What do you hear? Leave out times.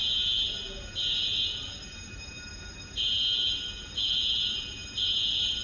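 Fire alarm sounder beeping in a temporal-three evacuation pattern.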